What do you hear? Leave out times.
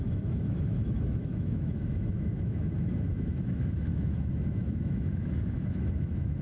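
Cabin noise of a Boeing 737-800 at takeoff and climb-out, heard at a window seat over the wing: a loud, steady, deep rumble of its CFM56-7B engines at takeoff thrust with rushing airflow, and a faint high whine.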